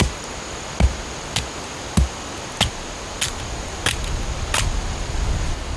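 Wood being split by repeated strikes: eight sharp knocks, about two-thirds of a second apart.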